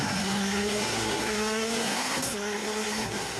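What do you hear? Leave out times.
Caterham Seven's Cosworth 2.4-litre four-cylinder engine at racing pace, heard from the open cockpit.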